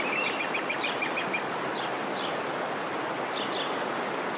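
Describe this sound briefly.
Small birds chirping, many short high notes and quick trills, over a steady background hiss.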